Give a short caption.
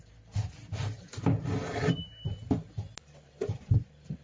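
Knife cutting tomatoes into quarters.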